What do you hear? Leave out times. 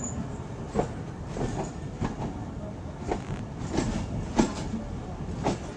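Passenger train coach rolling along the track.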